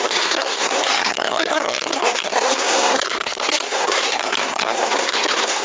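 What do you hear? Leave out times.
Rushing wind on the microphone from a fast-moving passenger train, mixed with the steady rumble and clatter of a container freight train passing close by on the next track in the opposite direction.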